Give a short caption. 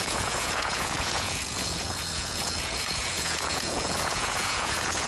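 Mountain bike descending a dirt forest trail at speed: steady tyre and rolling noise with a dense run of sharp clicks and rattles from the bike over the bumpy ground, over a low rush of wind on the microphone.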